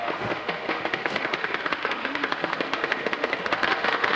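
Fireworks going off in a rapid, dense crackle of sharp pops, many a second, getting slightly louder.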